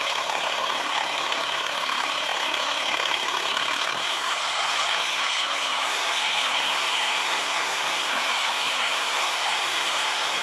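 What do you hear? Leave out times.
Diesel engine of an International 7500 truck idling steadily.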